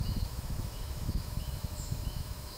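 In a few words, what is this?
wind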